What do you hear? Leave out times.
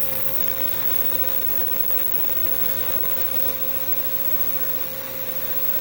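Panasonic TV/VCR combo's tape transport winding a VHS cassette at speed, a steady motor hum with a faint tone.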